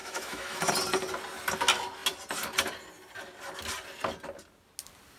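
Toy parts being handled: scattered clicks, taps and rubbing, dying away to near silence about four seconds in.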